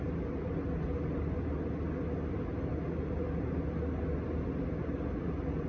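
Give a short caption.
Steady drone inside an Airbus A321 in cruise flight: engine and airflow noise with a low hum, unchanging throughout.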